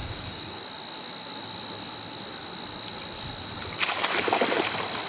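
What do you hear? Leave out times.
Insects singing in a steady, high-pitched drone, with short water splashes now and then.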